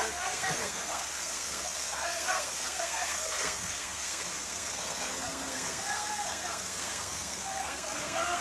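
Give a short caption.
Steady rushing hiss of a fire hose spraying water over the low hum of a fire engine.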